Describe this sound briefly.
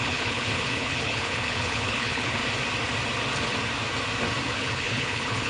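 Electric food processor motor running steadily while blending pesto as olive oil is poured in through the feed tube.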